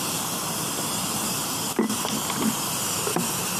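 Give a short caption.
Ransomes, Sims & Jefferies steam traction engine standing in steam: a steady hiss.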